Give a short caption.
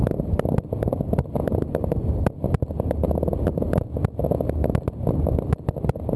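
Fireworks display.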